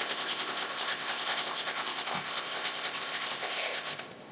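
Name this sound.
lathe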